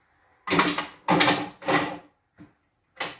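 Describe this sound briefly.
White plastic parts of an embroidery machine being handled, slid and knocked against each other on a wooden workbench, in about five short scraping bursts.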